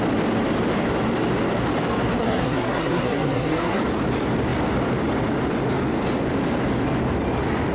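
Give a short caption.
A 1930s R1-9 vintage subway train running on the rails, heard as a steady, loud rumble of wheels on track with a few sharp clicks.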